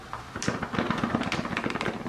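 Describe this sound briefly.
Thin plastic spice bag crinkling and being tapped as paprika is shaken out of it: an irregular run of small clicks and rustles.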